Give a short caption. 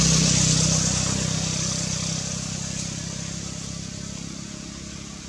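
A motor vehicle passing by.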